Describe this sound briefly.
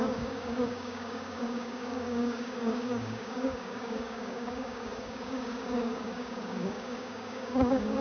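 A mass of honeybees buzzing as they crowd over an open feeder, a steady hum on one held pitch with its overtones. Now and then a single bee passing close gives a brief louder buzz, several times over.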